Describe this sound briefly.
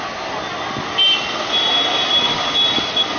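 Steady background traffic noise.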